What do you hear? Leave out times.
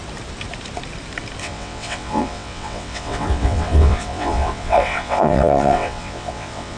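Muffled underwater sound heard through a submerged camera: a low, steady water hiss.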